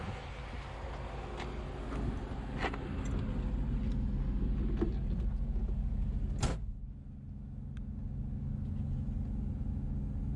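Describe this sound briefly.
Idling V8 of a 1956 Ford Thunderbird with its newly fitted Flex-A-Lite Flex-Wave electric puller fan running behind the radiator, lots of air rushing out past the fender.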